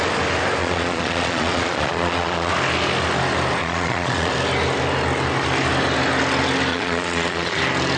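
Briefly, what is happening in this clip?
Cessna O-1 Bird Dog's six-cylinder piston engine and propeller running at takeoff power as the plane climbs out.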